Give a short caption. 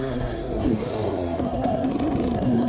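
Enduro motorcycle engine under riding, its pitch rising and falling over and over as the throttle is opened and closed.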